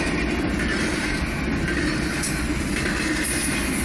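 Norfolk Southern double-stack intermodal freight train rolling past a grade crossing: a steady rumble of wheels on rail with faint scattered clicks, heard from inside a car.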